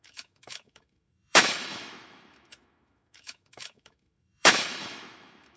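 Two rifle shots from a CZ 527 Carbine bolt-action rifle in .223 Remington, about three seconds apart, each echoing and fading over about a second. Between them come small clicks of the bolt being worked to chamber the next round.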